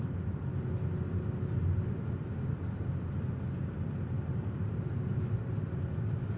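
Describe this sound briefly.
Airliner cabin noise while taxiing after landing: the jet engines and rolling gear make a steady rumble with a faint steady hum running through it.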